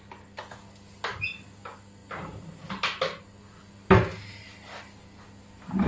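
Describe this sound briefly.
Kitchen handling noises.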